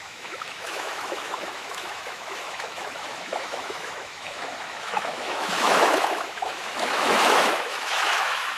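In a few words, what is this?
waves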